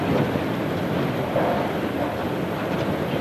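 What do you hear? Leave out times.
Steady mechanical rumble and clatter of industrial machinery, with a few scattered sharp knocks.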